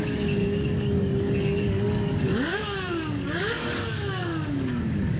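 Sport motorcycle engine during a tyre-smoking burnout, held at steady high revs, then revved up sharply twice about halfway through before the revs fall away slowly near the end.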